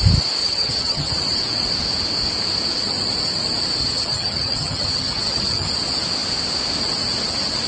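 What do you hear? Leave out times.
Steady high-pitched insect chorus.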